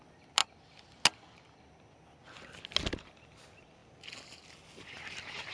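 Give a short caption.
A baitcasting reel and rod being handled.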